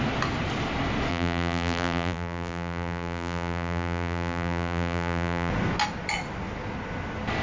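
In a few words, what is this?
spoon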